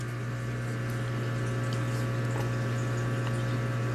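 A steady, low electrical hum with a faint higher whine over it, growing slightly louder. A few faint clicks come from the phone being handled.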